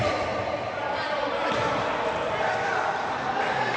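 Futsal ball being kicked and bouncing on a hard sports-hall floor, a few sharp strikes about a second or two apart. Players' and spectators' voices echo through the hall.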